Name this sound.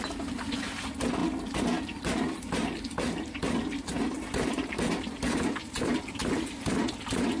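knocking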